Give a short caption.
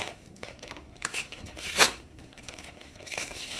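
Plastic blister pack with a card backing being pried, torn and crinkled open by hand, in irregular crackles and rips.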